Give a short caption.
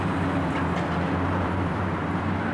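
Diesel engines of Cat high-reach demolition excavators running steadily, with scattered small knocks and cracks from the attachments working at the concrete and steel structure.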